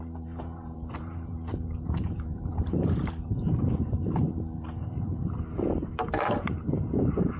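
Stand-up paddleboard paddle strokes splashing in shallow water, the loudest splash about five and a half seconds in, over a steady low hum.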